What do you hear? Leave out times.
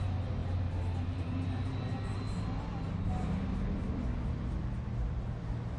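Street traffic: motor vehicle engines running and passing.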